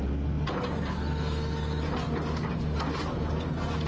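Excavator's diesel engine running steadily, with scattered knocks and crunches over it.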